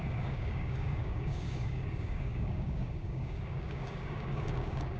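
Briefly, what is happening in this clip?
Steady wind rush and low rumble on the action-camera microphone from a road bike riding at speed.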